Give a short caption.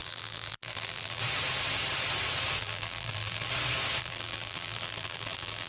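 Green beans sautéing in a wok, a steady sizzle.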